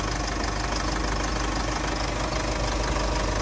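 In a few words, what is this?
diesel engine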